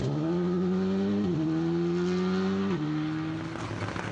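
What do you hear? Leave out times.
Rally car engines driven hard: the engine note climbs and drops sharply over and over as the car shifts up through the gears, with quick blips and dips in between.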